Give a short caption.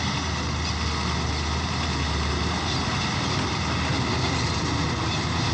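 Hyundai dump truck's diesel engine running steadily as the truck drives slowly across rough ground, getting gradually louder as it comes closer.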